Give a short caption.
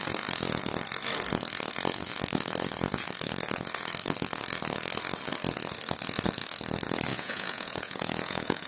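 Semi-automatic wire-fed arc welding: the welding arc crackles and sizzles steadily and without a break as the torch lays a weld bead on steel plate.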